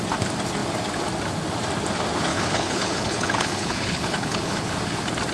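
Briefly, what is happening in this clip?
Heavy rain falling on the street and pavement: a steady hiss, with scattered sharp ticks of single drops landing close by.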